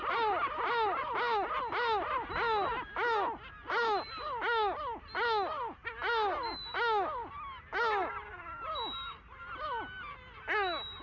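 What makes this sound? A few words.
gull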